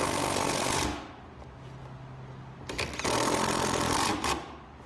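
Cordless impact driver hammering as it runs down the brake disc bolts holding a rotor to its hub, snugging them before final torquing. It runs in two bursts: one stopping about a second in, another from about three seconds in lasting about a second and a half.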